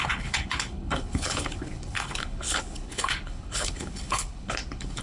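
Paper cash bills and cash envelopes being handled and sorted by hand: faint, irregular rustles and crinkles of paper, with one sharper tap a little after three seconds in.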